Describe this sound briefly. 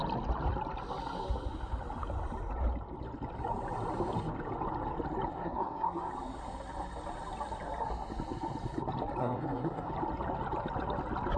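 Scuba diver breathing through a regulator underwater.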